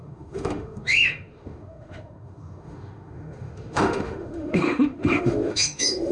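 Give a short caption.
A mix of caged birds calling.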